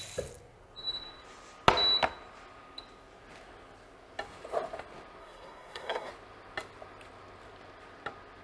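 A kitchen tap runs briefly, then there is a sharp clunk about one and a half seconds in. After that a wooden spoon stirs a saucepan of chopped apples and leeks, with soft scrapes and a few knocks on the pot.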